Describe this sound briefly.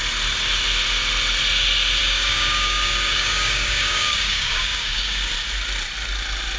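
Go-kart engine at racing speed.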